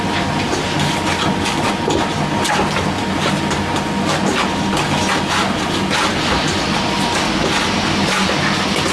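Hands kneading warm rice-flour dough in a stainless steel bowl: irregular soft slaps and squishes as the dough is pressed and turned against the metal.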